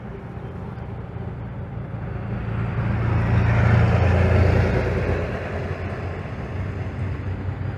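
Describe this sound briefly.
Tour boat's engine running with a steady low hum, along with the rush of its bow wave as the boat comes head-on towards the lock wall.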